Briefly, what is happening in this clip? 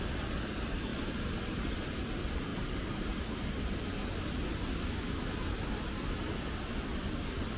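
Steady, even background noise of a shopping mall interior, with a strong low hum and no distinct events standing out.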